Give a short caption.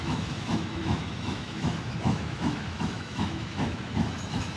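HO-scale model container freight train rolling past, its wagon wheels clicking over the rail joints.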